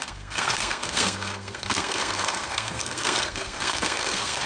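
Crumpled newspaper packing crinkling and rustling in irregular handfuls as it is pulled out of a cardboard shipping box.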